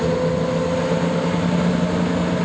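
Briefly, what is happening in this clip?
CrossCountry Class 170 Turbostar diesel multiple unit running alongside the platform.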